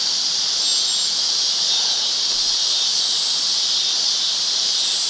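Steady high-pitched chorus of insects such as crickets, an unbroken evening drone.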